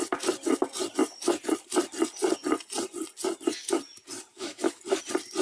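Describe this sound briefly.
Stone hand roller (mano) scraping back and forth on a stone metate, grinding panela with cinnamon into a paste: a rapid gritty rasp of stone on stone.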